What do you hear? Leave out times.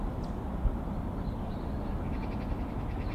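Steam locomotive working a train of passenger coaches as it approaches.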